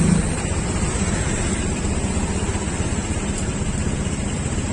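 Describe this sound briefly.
Street traffic: motor scooters and cars running past in an urban street.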